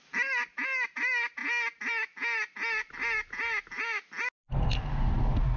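A run of about a dozen evenly spaced duck quacks, roughly three a second, easing off a little toward the end. Then an abrupt cut to the steady low rumble of a vehicle's cabin on the road.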